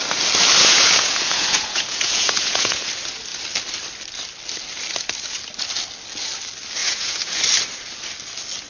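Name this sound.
rustling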